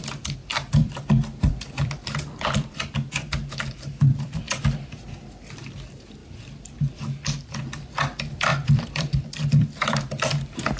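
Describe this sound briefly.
Clear teal slime being poked and pressed with fingertips on a wooden surface, giving rapid sticky clicks and small pops.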